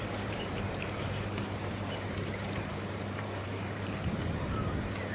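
Black-backed wren nestlings give a quick run of begging calls right at the start as they are fed at the nest. After that there are only faint, short, high chirps, three times, over a steady low hum.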